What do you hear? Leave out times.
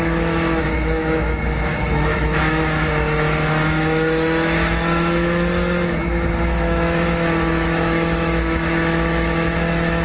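Chevrolet Cavalier street stock race car's engine, heard from inside the cockpit, running hard under racing load. Its pitch dips and climbs again several times as the car lifts off and gets back on the throttle around the oval.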